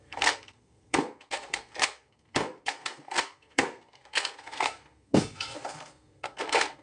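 Nerf Elite Alpha Trooper pump-action blaster being handled: the plastic priming slide racked and the dart clip worked out of the magazine well. A quick, irregular series of sharp plastic clacks and rattles.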